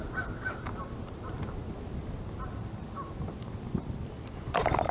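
A short burst of loud honking bird calls, a few quick notes close together near the end.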